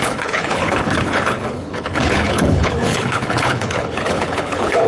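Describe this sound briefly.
Stiga Play Off table hockey game in play: rapid, irregular clicking and clattering of the metal control rods and plastic players as they are pushed, pulled and spun, with the puck knocking against players and the rink.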